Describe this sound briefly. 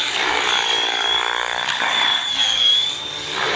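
KDS 700 V2 radio-controlled helicopter spooling up.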